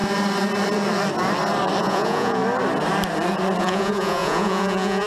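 Motocross bike engines held at high revs on the start line, then the pack launching: from about a second and a half in the engine notes climb and drop in pitch as the bikes accelerate away and shift gears.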